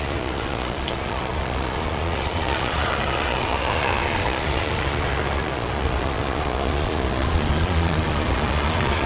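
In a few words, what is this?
rain and traffic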